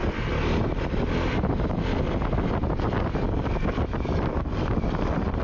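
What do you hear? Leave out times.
Wind rushing over an action camera's microphone while riding a Honda ADV 160 scooter as it speeds up to about 40 km/h; the scooter's single-cylinder engine and road noise sit under the steady wind noise.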